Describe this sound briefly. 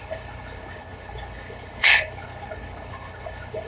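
Stir-fried vegetables faintly sizzling and crackling in a frying pan as they are stirred.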